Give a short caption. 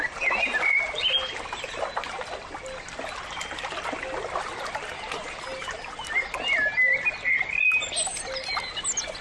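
Birds chirping in a natural outdoor soundscape over a faint steady hiss.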